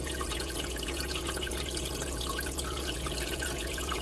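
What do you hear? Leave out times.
Aquarium air line bubbling: a steady stream of air bubbles rising and breaking at the water surface, heard as continuous splashing and trickling over a steady low hum.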